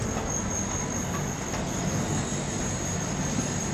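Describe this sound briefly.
Small 6 W, 8-inch solar-powered desk fan running steadily on its solar panel, a continuous whir of the spinning blades and motor, with a thin steady high tone over it.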